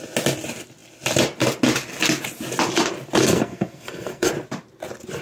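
Cardboard shipping box being pulled open by hand: packing tape and cardboard flaps tearing and crackling in a quick, irregular series of short rips.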